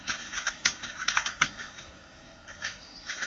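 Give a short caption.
Computer keyboard keys clicking faintly as commands are typed.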